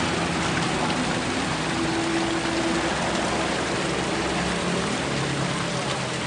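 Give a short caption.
Water from a small rock waterfall splashing steadily into a garden pond, an even rushing and trickling.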